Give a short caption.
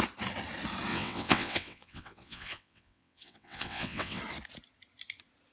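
Packing tape and cardboard being torn as a taped cardboard shipping box is opened. There are three stretches of rough tearing with sharp crackles.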